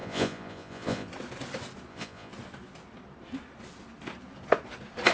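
Hands handling a sandwich maker's box and its packaging: scattered rustles and light taps, then two sharp knocks about half a second apart near the end.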